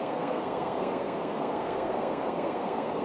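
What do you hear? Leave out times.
Rushing water of shallow river rapids running over rocks: a steady, unbroken rush.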